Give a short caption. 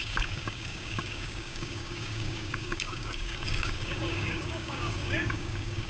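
Mountain bike rolling along a dirt trail: steady tyre noise on dirt and gravel, broken by scattered sharp clicks and rattles from the bike over bumps.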